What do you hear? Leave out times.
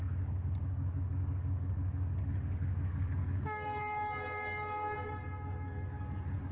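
Owego Hartford Railway diesel locomotive approaching, its engine a steady low rumble that grows louder.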